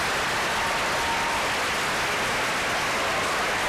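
Large theatre audience applauding loudly, a dense even clatter of clapping.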